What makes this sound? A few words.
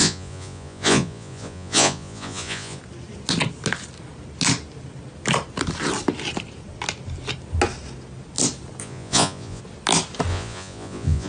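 slime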